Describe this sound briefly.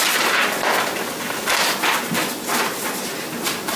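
Loose paper sheets rustling and crackling as they are handled and shuffled, a string of faint, irregular crinkles.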